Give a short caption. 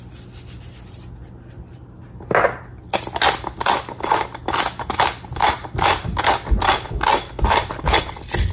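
A chef's knife slicing boneless chicken thighs on a wooden cutting board, the blade cutting and tapping the board in irregular strokes.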